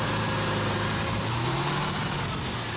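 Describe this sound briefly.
Lamborghini Gallardo Spyder's V10 running at low speed with a steady drone.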